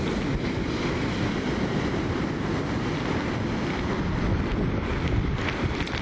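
Wind rumbling on the microphone over the steady wash of heavy storm surf breaking on the beach, surf raised by an approaching hurricane.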